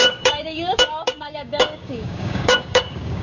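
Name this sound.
hammer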